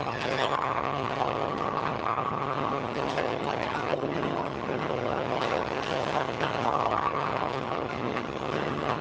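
Bowling alley ambience: bowling balls rolling along the wooden lanes in a steady rumble, with a few short, sharp pin crashes and a murmur of voices behind.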